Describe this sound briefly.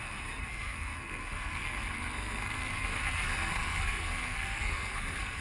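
A Honda XRV750 Africa Twin V-twin engine running under way, with a steady rush of wind noise over the microphone.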